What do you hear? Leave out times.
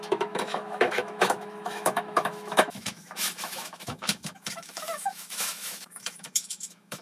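Knocks, clicks and scrapes from handling and assembling a flat-pack particleboard desk cabinet and its metal frame.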